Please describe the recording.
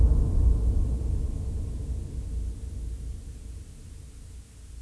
Soundscapes > Other
Here's a wind recording that I made by blowing into my microphone and then applying reverb and stretching to the audio.